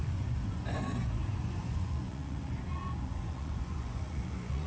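Steady low rumble of road traffic, with a brief rustle about half a second in and a single sharp click near the end.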